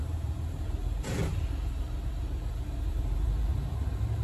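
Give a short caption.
Diesel railcar engine running steadily, heard from the cab.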